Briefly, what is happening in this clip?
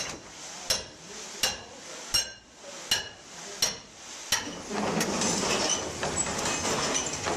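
Water-powered sawmill with wooden gears running: a series of about six sharp, evenly spaced knocks.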